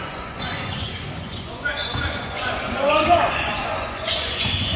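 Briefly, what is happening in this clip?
Basketball dribbled and bounced on a hardwood court during live play, echoing in a large sports hall. Indistinct shouts and chatter from players and courtside people run underneath.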